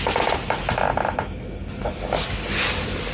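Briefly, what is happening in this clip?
A West Highland white terrier biting and licking a plush toy.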